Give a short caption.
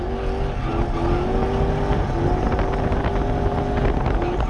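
A Toyota 1UZ V8 in a drifting Nissan S13, heard from inside the cabin, its revs rising and falling under throttle while the tyres skid and squeal.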